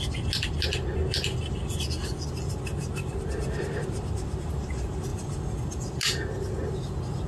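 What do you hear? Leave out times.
KA-BAR Warthog tanto folding knife being worked by hand.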